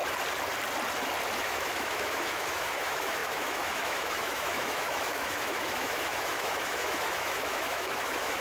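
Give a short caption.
Small trout stream rushing and splashing over rocks in a riffle, a steady, unbroken water sound.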